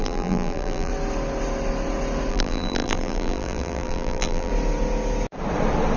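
Cabin sound of an electric bus in slow traffic: a steady hum of several even tones, with a few sharp clicks. After a sudden cut about five seconds in, a louder even road and tyre noise takes over as the bus drives on.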